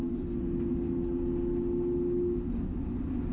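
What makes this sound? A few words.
car engine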